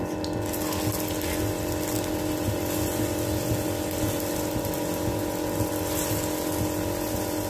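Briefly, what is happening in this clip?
Puran poli frying in ghee on a flat tawa griddle: a steady sizzle, with a constant hum underneath.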